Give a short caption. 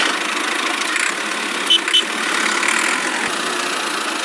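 Steady engine-like running sound of a miniature DIY toy tractor as it drives along towing a loaded trolley.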